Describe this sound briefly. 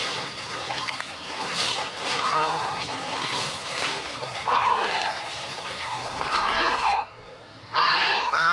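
Domestic geese honking in repeated calls over a steady dry rustle and patter of chopped dried material being tossed and spread by hand on a plastic tarp.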